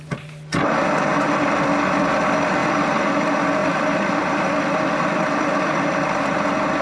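Pillar drill press running, a long thin twist bit boring a small hole into a wooden strip. The motor sound starts abruptly about half a second in and then runs steadily with a steady hum and whine.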